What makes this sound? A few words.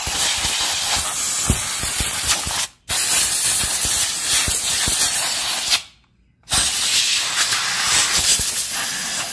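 compressed air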